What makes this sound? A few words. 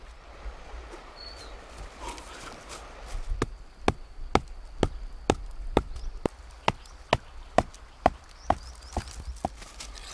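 firewood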